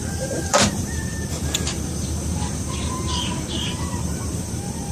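One sharp slap about three quarters of a second in: a slipper smacked down on a concrete floor. Faint bird chirps behind it.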